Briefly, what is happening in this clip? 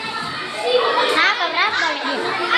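Several children talking and calling over one another in lively, overlapping chatter.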